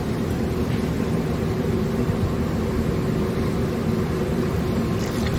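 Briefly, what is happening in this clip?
Pickup truck engine idling steadily while its automatic transmission pumps old fluid out of the torque converter through the cooler line, the red fluid pouring into a plastic jug. A steady engine hum runs under the hiss and splash of the pouring stream.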